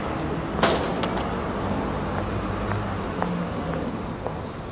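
Street traffic: a car's engine running steadily. A sharp click comes a little under a second in, with a few lighter ticks after it.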